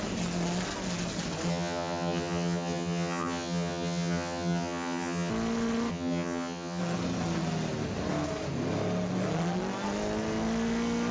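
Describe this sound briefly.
Rallycross race car's engine at full race pace, revving hard with its pitch dropping and climbing again several times as the driver lifts, brakes and accelerates through corners.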